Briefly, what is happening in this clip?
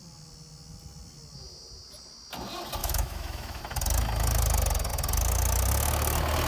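Diesel engines of a Mahindra 415 DI tractor and a JCB 3DX backhoe loader running as the trolley is loaded.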